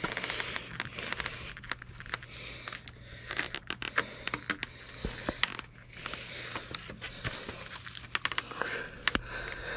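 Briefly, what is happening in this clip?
Scott Diamond rubber hand grip being twisted and worked onto a mini bike's throttle tube, slick with Windex: an irregular run of scraping, rubbing and small clicks of rubber and plastic under the hands.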